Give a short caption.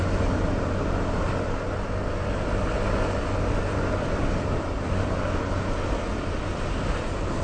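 A road vehicle's engine running with steady road noise while travelling.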